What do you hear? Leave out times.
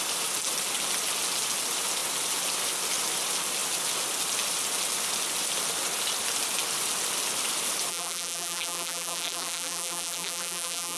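Steady rain falling: an even hiss with the odd sharper drop standing out.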